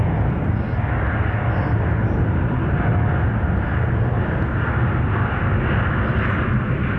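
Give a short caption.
Boeing 787 twin-engine jet airliner on its takeoff roll, engines spooled up to takeoff thrust.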